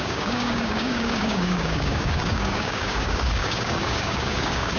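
Steady rain falling and pattering on surfaces, with a faint low tone that sinks in pitch during the first couple of seconds.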